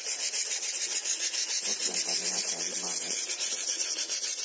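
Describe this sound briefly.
Nestling songbirds in a box begging together: a continuous, rapid, raspy high-pitched chirring made of fast even pulses.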